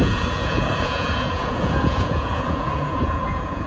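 Tail end of a Norfolk Southern double-stack intermodal freight train rolling away: wheels rumbling and clicking on the rails, with a thin steady tone above the rumble.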